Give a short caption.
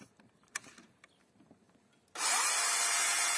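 DeWalt 54V cordless chainsaw with a 50 cm bar: a few clicks as it is handled.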